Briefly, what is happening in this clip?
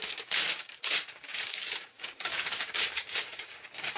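Plastic packaging around a solid-state drive crinkling and crackling as it is opened by hand.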